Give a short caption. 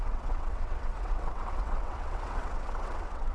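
Steady road noise inside a moving car: a low engine drone and tyre noise.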